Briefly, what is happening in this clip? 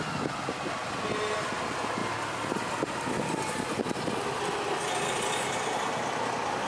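A convoy of diesel prime movers without trailers driving past close by one after another, a steady mix of heavy engines and tyre noise.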